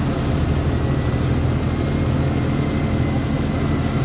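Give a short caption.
John Deere tractor's diesel engine running steadily, heard close from the driver's seat, together with the drone of the Punni multi-crop thresher it is pulling and driving.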